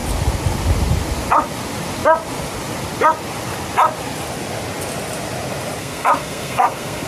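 A dog barking in six sharp single barks, spaced unevenly, over the steady rush of a fast-flowing river.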